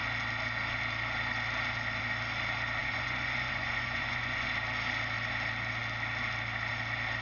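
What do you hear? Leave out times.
Kawasaki Vulcan 900's V-twin engine running steadily, a loud, even drone with no change in pitch.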